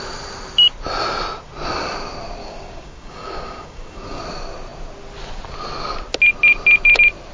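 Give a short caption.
Spektrum NX8 radio-control transmitter giving quick runs of short, high beeps as the trim is stepped.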